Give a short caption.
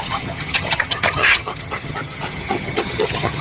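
Water jet from a garden hose hissing and splashing onto grass and wet paving, with a German Shepherd biting at the spray.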